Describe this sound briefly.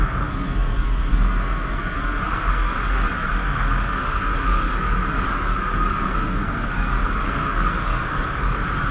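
Steady wind rush and a 50 cc motorcycle engine, heard from a helmet-mounted camera while riding.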